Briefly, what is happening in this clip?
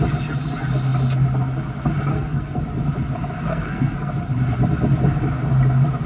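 Water rushing and splashing along the hull of a sailboat under way, over a steady low rumble that swells and eases.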